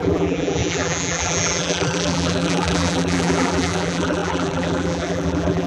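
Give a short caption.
Turbofan jet engines of an Embraer ERJ 145 and two escorting F-16 fighters flying past in formation: a loud, steady rushing roar.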